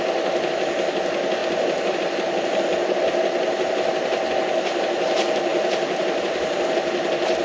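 A small motor running steadily with an even hum, with a few faint ticks over it near the end.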